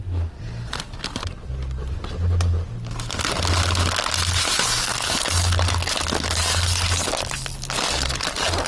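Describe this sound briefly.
Plastic-foil chip bag crinkling and being torn open by hand.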